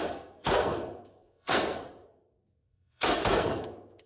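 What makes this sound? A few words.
pistol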